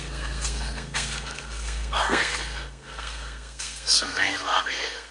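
Breathy whispering voice sounds over a steady low hum that fades out near the end.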